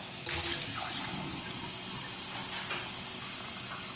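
Kitchen faucet running a steady stream of water into a glass container in the sink, with one brief knock about half a second in.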